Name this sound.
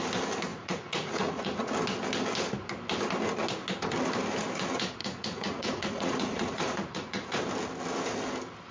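tapping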